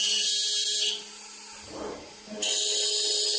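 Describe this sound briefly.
The 5.5 kW water-cooled spindle of a 4-axis CNC router milling a bassoon body turned in the rotary chuck.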